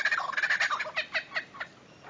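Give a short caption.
Birds of paradise calling: runs of loud, harsh squawks and quick downward-sweeping notes, repeated several at a time with short pauses between runs.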